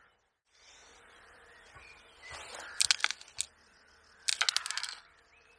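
Sharp clicks and rattles from a carbon fishing pole being handled, in two short clusters about a second and a half apart.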